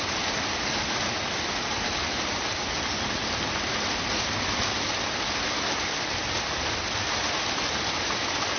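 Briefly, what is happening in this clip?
Steady rain.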